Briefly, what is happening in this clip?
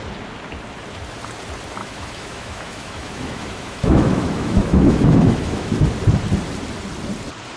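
Water spilling over a small weir in a steady rush.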